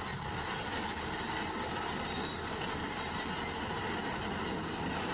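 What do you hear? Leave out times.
Heavy construction machinery running steadily: diesel engines, with high-pitched metallic squeals that come and go, typical of crawler tracks.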